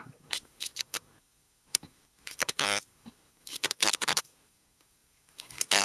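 Crackling, scratchy noise on a voice-chat microphone: sharp clicks and short bursts of static, the longest and loudest burst near the end. Listeners call it crackle (cızırtı) and take it for a phone's signal interfering with the line.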